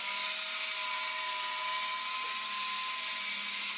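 Cordless drill spinning a Mothers PowerCone foam polishing cone against an aluminum snowmobile tunnel, running at a steady fast speed with an unbroken whine.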